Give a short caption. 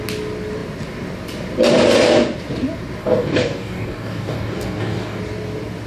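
A small cardboard box from a phone package being handled.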